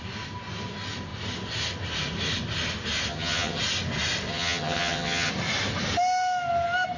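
Puffing Billy narrow-gauge steam locomotive working across a wooden trestle bridge, its exhaust chuffing in a steady rhythm that grows louder as it approaches. About six seconds in it sounds one short steam whistle blast, lasting about a second.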